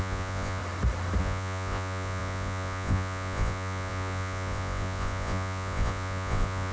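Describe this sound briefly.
Steady low electrical hum, with scattered soft thuds of keys being typed on a computer keyboard.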